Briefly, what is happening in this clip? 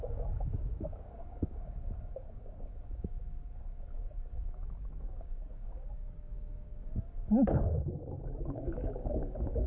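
Underwater sound of a diver's breathing and exhaled air bubbles, with water gurgling around the microphone.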